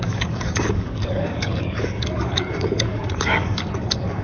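People eating stir-fry with chopsticks close to the microphone: irregular sharp clicks and smacks of chewing and utensils.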